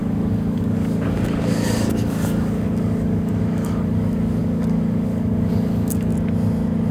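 A steady low mechanical hum, with faint scattered rustles and clicks as the rubber pond liner and bolts are handled.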